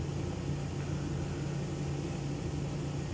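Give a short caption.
Coil tattoo machine buzzing steadily as its needle lines a tattoo into skin.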